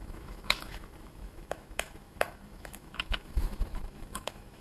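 Steel spatula clicking and scraping against a frying pan while stirring watery masala gravy: light, irregular taps, about eight or nine of them.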